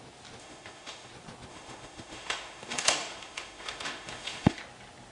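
Scattered light clicks and scratchy rustling from a whiteboard marker and sheets of paper being handled, with one sharp click about three-quarters of the way through.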